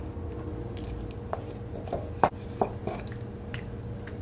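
Wooden spoon stirring chicken wings in curry gravy in a non-stick pan: soft wet squelching with a few light knocks of the spoon against the pan, over a faint steady hum.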